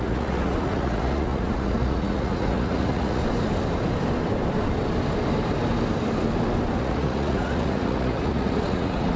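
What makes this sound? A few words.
bulldozer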